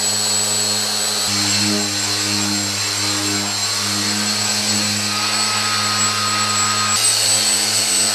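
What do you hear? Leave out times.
Random orbital sander running on a wooden plank floor, with a shop vacuum drawing off the dust through a hose: a steady machine hum with a high whine.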